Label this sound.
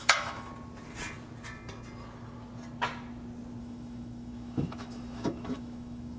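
metal bracket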